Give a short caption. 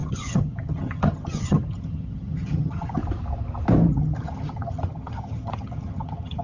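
Hand-operated vacuum fluid extractor being pumped by hand, about four strokes, each push and pull giving a short sharp squeak or click. After a knock, the faint crackle and dribble of engine oil being sucked up from the oil pan into the extractor under the vacuum it has built.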